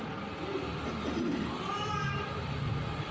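A pause in the talk: faint, distant voices murmuring over room tone, a little more noticeable around the middle.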